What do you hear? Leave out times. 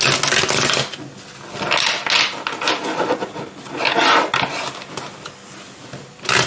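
A deck of tarot cards being shuffled by hand.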